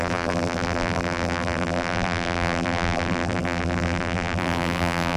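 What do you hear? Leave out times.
Steady rush of sea surf breaking on a sandy beach, mixed with wind, with wind buffeting the microphone as a low rumble.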